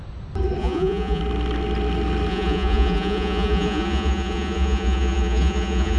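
DN Solutions Puma TT2100SYYB CNC lathe running a finish boring pass in Haynes 188 superalloy with a carbide boring bar under flood coolant: a steady low hum with a constant tone and hiss above it. It comes in abruptly just under half a second in.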